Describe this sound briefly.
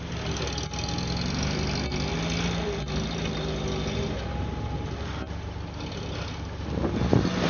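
UAZ off-roader's engine running steadily at low revs.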